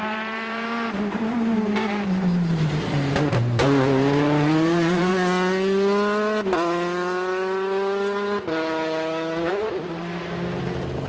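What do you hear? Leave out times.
Citroën DS3 rally cars' engines revving hard under acceleration, the pitch climbing and dropping with each upshift, with a few sharp cracks around the shifts.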